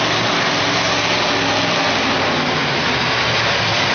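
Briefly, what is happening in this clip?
Pickup tow truck's engine running at full throttle, steady and loud, as it drags a weight-transfer pulling sled down the track under heavy load.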